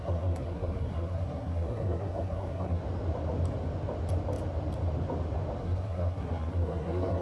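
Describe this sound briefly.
Hankyu 7300 series electric train with Toyo IGBT inverter running along the line: a steady low rumble of wheels on rail with scattered clicks over joints.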